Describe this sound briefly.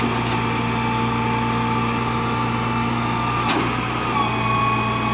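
Rear-loader garbage truck idling with a steady engine hum and a hydraulic whine that shifts pitch several times as the packer runs.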